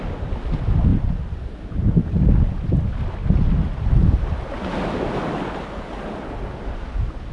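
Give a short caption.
Wind buffeting the microphone in gusts, with small waves washing onto a sandy beach.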